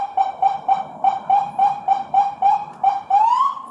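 A dog barking rapidly in short, high yaps, three or four a second. Near the end it breaks into two rising howls.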